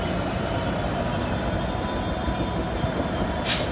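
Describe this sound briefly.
A line of 82 class diesel locomotives rolling slowly through a yard on curved track, engines running, with steady high-pitched wheel squeal over the rumble.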